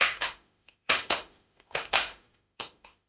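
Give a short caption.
Tarot cards handled and shuffled in the hands.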